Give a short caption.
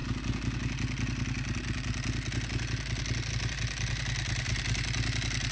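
Ducati Monster S4RS's 998 cc Testastretta L-twin idling steadily through its full aftermarket exhaust system.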